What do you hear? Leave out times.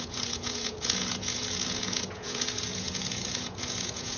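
Electric arc welding with a small, cheap hobby welder. A couple of sharp clicks come first.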